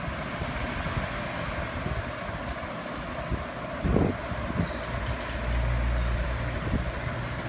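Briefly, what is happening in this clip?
A steady low mechanical hum, like a fan or air conditioner running.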